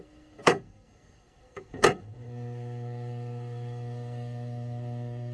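Two sharp clacks from the bonnet catch, then from about two seconds in a steady buzzing hum sets in and holds. The hum comes from the wastegate actuator solenoid valve of the Vauxhall Insignia's 2.0 diesel (A20DTH), which flaps instead of staying open or closed, set off by the vibration of the catch release.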